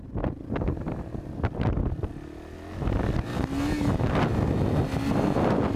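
Yamaha XT225 single-cylinder four-stroke engine running under way on a gravel road, with wind buffeting the helmet microphone and scattered knocks. It all gets louder about two and a half seconds in.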